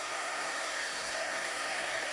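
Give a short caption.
Handheld Marvy embossing heat gun running: a steady blowing of its small fan with a faint motor whine, directed over plastic wrap to shrink and seal it onto a game box.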